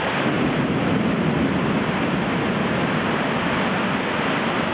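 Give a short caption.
Heavy rain falling steadily.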